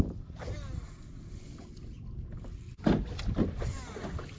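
Baitcasting reel being cast and worked: a few falling whirs from the spool, plus short clicks and knocks of the reel and rod. Under it runs a steady low rumble.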